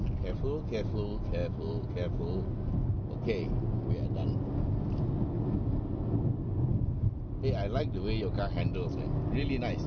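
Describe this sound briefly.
Steady engine hum and road noise heard inside the cabin of a BMW F30 330i being driven gently, its automatic gearbox left to shift on its own.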